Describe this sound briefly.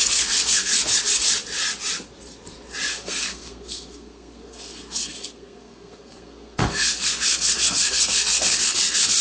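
A hand baren rubbed firmly back and forth over the back of a sheet of paper laid on an inked aluminium-foil litho plate, burnishing the ink onto the paper to pull a print: a dry, scratchy rubbing in long stretches with short pauses.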